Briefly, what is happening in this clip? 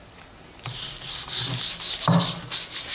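Back-and-forth rubbing strokes along a wooden axe handle: a brush working dark stain into the wood.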